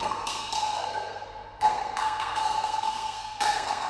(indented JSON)
{
  "title": "Rijeka, Riteh.uniri, DIN, Cofffe Reverb Room",
  "date": "2011-05-24 20:18:00",
  "latitude": "45.34",
  "longitude": "14.43",
  "altitude": "77",
  "timezone": "CET"
}